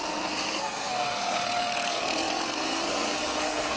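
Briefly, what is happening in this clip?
Case 780B backhoe loader's diesel engine revving up and down again and again as the machine drives and works its front loader bucket, with a few sharp clanks.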